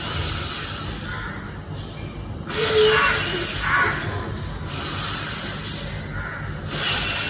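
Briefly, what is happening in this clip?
A woman breathing audibly and deliberately while doing a yoga stretch: four long, slow breaths, each with an airy hiss, paced to the stretching movement.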